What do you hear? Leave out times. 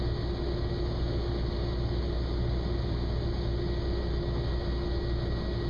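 Propeller airplane's engine running steadily at low power, heard from inside the cockpit as a constant drone with a steady low hum and a faint high whine.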